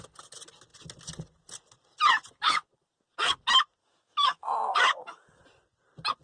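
Small dog, a Pomeranian, giving a string of short, high-pitched yelps and whines of excitement at a familiar person's arrival, beginning about two seconds in after some scuffling and rustling.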